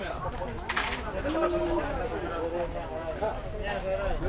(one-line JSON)
{"title": "Par. Klimatos, Chania, Greece - local marketplace", "date": "2017-09-27 10:57:00", "description": "binaural recording - local marketplace, opens every day on a different street. vendors are pretty vocal about their merchandise. (sony d50 + luhd binaurlas)", "latitude": "35.51", "longitude": "24.01", "altitude": "10", "timezone": "Europe/Athens"}